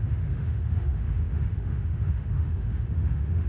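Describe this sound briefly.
Freight train rolling across a steel truss railway bridge: a steady low rumble.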